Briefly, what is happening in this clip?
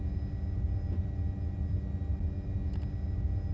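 Quadcopter drone hovering.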